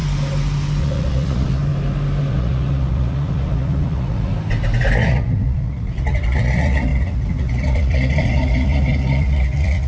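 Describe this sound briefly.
A car engine running with a steady low rumble.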